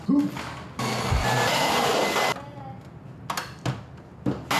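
A small electric motor driving air, a loud steady hiss with a faint high whine, runs in two short bursts, the first about a second and a half long and the second about a second, each starting and stopping abruptly. A low thump comes near the end.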